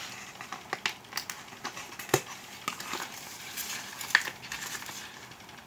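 A power bank's cardboard box being handled and a USB cable pulled out of it: light rustling and crinkling with scattered small taps and clicks, the sharpest about two and four seconds in.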